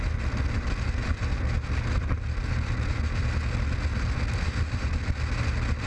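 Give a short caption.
Honda ST1100 Pan European's V4 engine running at a steady highway cruise, a constant low drone mixed with the rush of wind and road noise.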